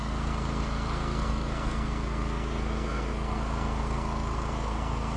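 Small single-cylinder gasoline engine of a Robin water pump running steadily, drawing pool water into the fishpond.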